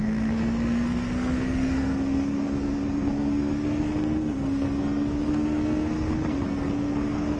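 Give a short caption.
Honda CB500 parallel-twin race engine running under load on track, its revs rising and falling slowly with a few brief steps in pitch, over heavy wind rush on the onboard microphone.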